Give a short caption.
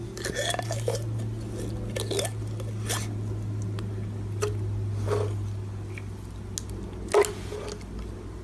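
Thick slime being squeezed and kneaded by hand, with soft sticky squishing and a string of sharp clicking pops.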